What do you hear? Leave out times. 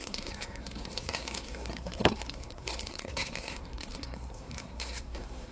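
Plastic snack wrapper crinkling and rustling as it is handled.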